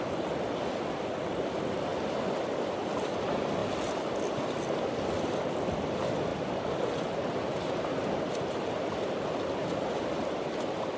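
Steady rush of river water flowing over rocks, a constant even noise.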